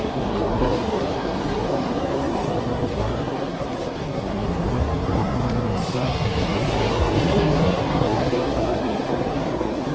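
Ocean surf breaking and washing up the beach, with wind buffeting the phone's microphone. A brief rustle of the phone being handled comes about five and a half seconds in.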